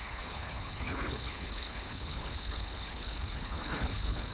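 An insect trilling faintly: one steady, high-pitched note held without a break.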